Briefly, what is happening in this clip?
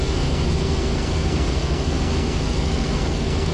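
Helicopter in flight, heard from inside the cabin: a steady drone from the engine and rotors with a high whine over it.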